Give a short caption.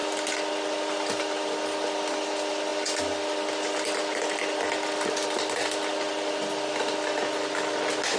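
Scattered clicks and knocks of plastic and metal parts as a Nespresso coffee machine's casing is fitted back together and its panel screws are turned with a hand screwdriver.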